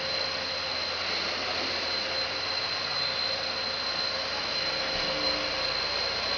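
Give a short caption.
Steady machinery noise of an HDPE pipe extrusion line running, an even rushing hum with a constant high whine and a lower tone held throughout.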